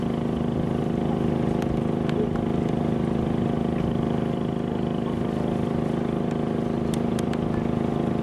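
Boat engine running at a steady drone, heard from on board.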